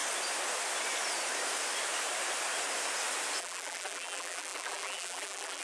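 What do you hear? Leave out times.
Steady heavy rain falling on trees and foliage, an even, unbroken hiss.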